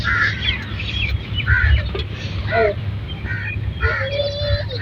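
Crows cawing, faint, several short caws about a second apart.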